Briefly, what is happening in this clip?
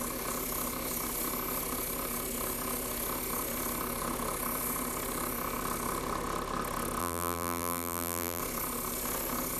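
Drill press motor running steadily, spinning a wet sanding drum with a stone held against it as it is shaped into a cabochon.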